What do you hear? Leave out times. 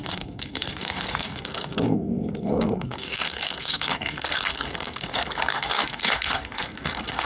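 Foil wrapper of a Pokémon card booster pack crinkling and tearing as it is ripped open by hand, an irregular run of sharp crackles.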